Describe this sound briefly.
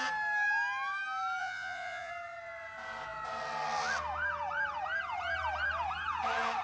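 Several fire-truck sirens sounding at once, their wails rising and falling and overlapping.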